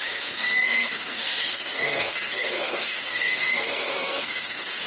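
Vax Blade cordless stick vacuum running at full power: a steady high motor whine, wavering slightly in pitch, over rushing air, which winds down near the end. The airflow is strong.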